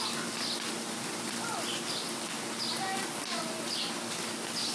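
Trampoline springs squeaking in a regular rhythm, about once every three quarters of a second, as children bounce, with a few sharp thumps of feet landing on the mat over a steady low hum.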